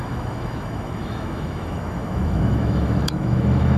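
Street traffic, with a vehicle's low engine hum growing louder through the second half. A single sharp tick sounds about three seconds in.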